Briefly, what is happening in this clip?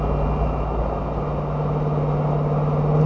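Kenworth W900B semi truck running at highway speed.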